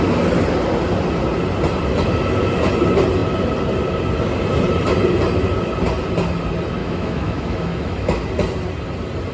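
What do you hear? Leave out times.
Puyuma Express TEMU2000 electric multiple unit departing the station and running past at low speed.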